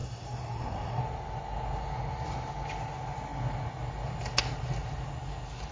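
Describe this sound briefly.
Steady hum of a powered-on Ender 3 3D printer's cooling fans running while it sits preheated.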